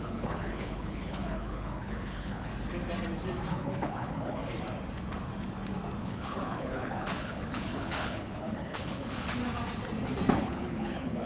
siegburg, motorway service area
recorded june 30th, 2008.
project: "hasenbrot - a private sound diary"